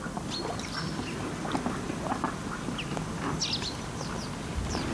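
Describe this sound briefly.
Mallards and domestic ducks on the water calling quietly, with scattered short calls and small clicks over a faint steady background.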